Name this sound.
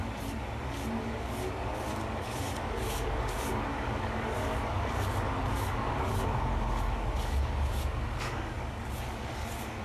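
safety razor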